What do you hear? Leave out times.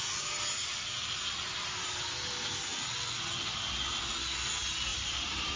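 Hand-held angle polisher spinning a 3,000-grit diamond polishing pad against the wet, bullnosed edge of a white granite countertop.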